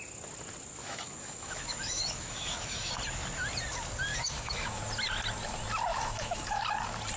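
Banded mongooses giving short, high chittering squeaks that grow busier from about one and a half seconds in, over a steady high insect whine.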